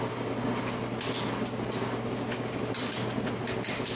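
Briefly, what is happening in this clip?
Fast, irregular typing on a Lenovo computer keyboard: a steady stream of key clicks with no pauses, over a steady low hum.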